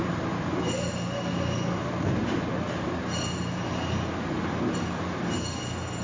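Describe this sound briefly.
Meat band saw running with a steady motor hum.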